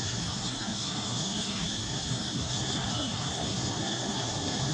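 Steady background rumble and hiss with no distinct events.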